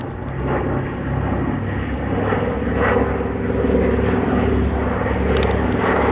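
Aircraft engines running steadily, getting a little louder from about one and a half seconds in.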